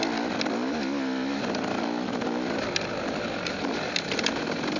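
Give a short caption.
Two-stroke single-cylinder engine of a KTM 300XC enduro bike, heard from on board, revving up and down again and again as the throttle is worked through tight trail. Occasional sharp clicks sit over the engine.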